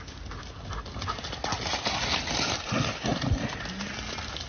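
Dogs running hard across wet grass close by, their paws thudding and swishing through the turf in quick, uneven beats, loudest from about one to four seconds in.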